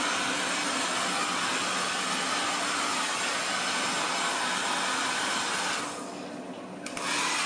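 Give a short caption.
Handheld hair dryer blowing steadily on a dog's damp coat.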